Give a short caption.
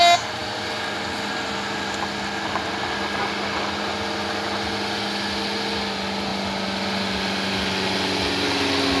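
Vehicle engines running on a gravel hill road.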